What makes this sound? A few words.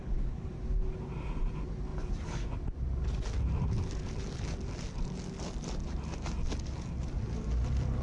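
tools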